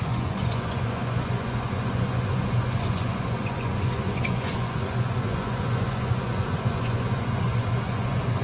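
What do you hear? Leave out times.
Plantain slices frying in shallow oil in a nonstick pan: a steady sizzle over a low hum.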